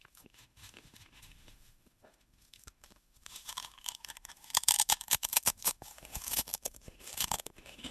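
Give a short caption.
Potato chips being bitten and chewed: crisp, irregular crunching and crackling.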